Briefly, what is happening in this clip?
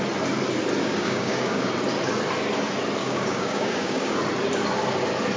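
Water running steadily down the glass panel of a steel-framed water-wall fountain, a continuous, even sound of falling and splashing water.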